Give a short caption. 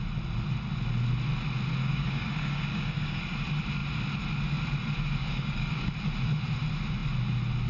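Lancia Delta HF Integrale Evo rally car's turbocharged four-cylinder engine running hard at speed, heard through a camera mounted on the outside of the car with wind and tyre noise.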